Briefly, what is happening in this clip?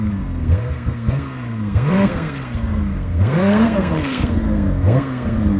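Snowmobile engine revved again and again.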